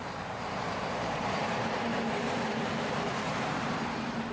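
Road noise heard inside a moving vehicle at highway speed: a steady rush of tyres and wind with a low engine hum, swelling to its loudest a couple of seconds in and then easing.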